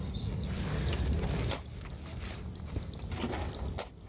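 Steel shovel digging and scraping into wet, gravelly soil, with a few sharp scrapes, over a steady low rumble.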